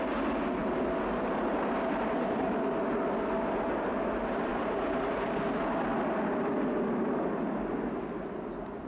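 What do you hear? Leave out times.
Jet engines of a Boeing 787-8 Dreamliner running as the airliner moves along the runway: a steady jet roar with a held whine.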